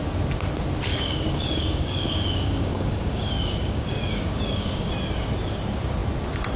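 Birds calling again and again in short chirps that slide downward in pitch, over steady low background noise, with a few sharp clicks.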